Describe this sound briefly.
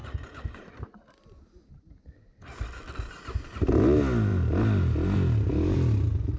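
Gas Gas dirt bike engine being restarted.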